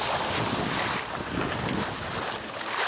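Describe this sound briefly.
Water rushing and splashing along the bow of a Farr 6000 trailer yacht making way under spinnaker, with wind buffeting the microphone.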